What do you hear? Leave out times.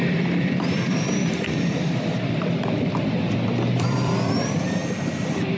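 Cordless drill backing screws out of a wooden shipping crate's lid.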